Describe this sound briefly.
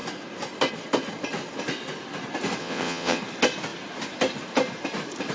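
Ukrainian Railways passenger carriages rolling past, their wheels clicking and clattering over rail joints and points in rapid, uneven succession.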